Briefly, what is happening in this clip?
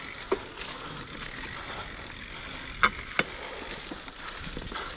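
Mountain bike rolling down a dirt trail strewn with dry leaves.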